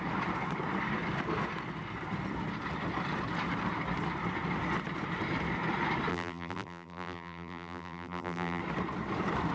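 Bobsleigh sliding at speed down an ice track, heard from inside the sled: a loud, steady rush of runners on ice and wind. The noise dips briefly about three-quarters of the way through.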